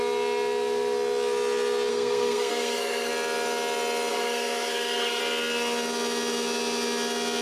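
Combination jointer-planer running as a thickness planer, with its dust collector running alongside, while boards are fed through. It makes a steady, even machine whine.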